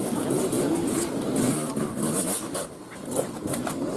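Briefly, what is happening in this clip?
Enduro dirt-bike engines revving up and down in repeated bursts as riders work their bikes up and over a wooden box obstacle. Several engines are heard at once, their pitch rising and falling throughout.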